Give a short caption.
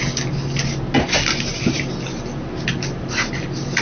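Trading cards being handled and laid down on a tabletop: a run of faint, short rustles and clicks, several in a row, over a faint steady hum.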